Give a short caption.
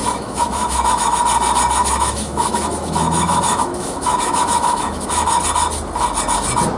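An engine valve being lapped into its seat in a Triumph Spitfire cast-iron cylinder head with fine grinding paste, the lapping stick spun back and forth between the palms.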